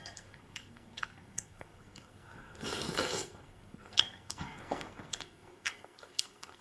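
Close-up chewing and lip-smacking on seafood boil, with scattered small clicks and cracks of crab and crawfish shells being picked apart by hand, and a louder burst lasting about half a second around two and a half seconds in.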